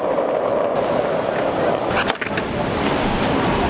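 Loud, steady city street noise, a dense rumble and hiss, with a sharp click a little past two seconds in.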